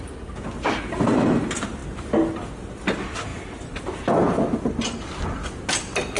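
Knocks and clanks of metal push poles and clamps being set against a wooden hull plank during planking. Several separate knocks with short clatters between them: the loudest comes about four seconds in, and a quick run of clicks follows near six seconds.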